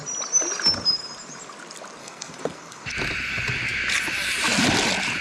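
Ambience of an inflatable drift boat on a river. At first it is quiet, with faint high chirps stepping down in pitch. About three seconds in, it changes abruptly to a louder, steady hiss with a few knocks and low thumps.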